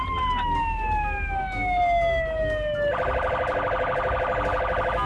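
Police car siren: one wail that rises quickly and then falls slowly, switching about two and a half seconds in to a rapid pulsing warble that breaks off briefly near the end, over a low rumble of traffic.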